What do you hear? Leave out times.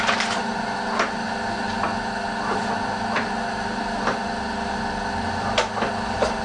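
Belt-driven flywheel die-cutting press running with a steady mechanical hum, while the ram comes down with sharp knocks to cut glove leather.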